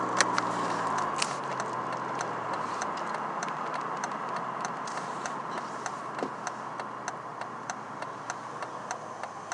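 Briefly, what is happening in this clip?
Car slowing to a stop, its road noise dying away.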